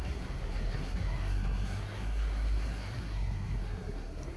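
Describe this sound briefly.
Car running and driving slowly, heard from inside the cabin as a steady low rumble.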